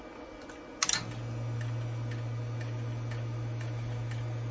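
A sharp click about a second in as a lineman's butt set goes off-hook on speaker, then a steady low hum over the butt set's speaker on the line of a Western Electric 6A dial intercom, with faint regular ticking.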